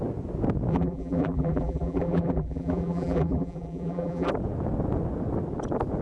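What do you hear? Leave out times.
Heavy wind buffeting the camera's microphone, a loud, uneven rumbling noise that swells and dips throughout.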